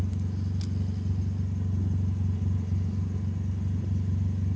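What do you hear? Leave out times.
A car engine idling: a steady low rumble.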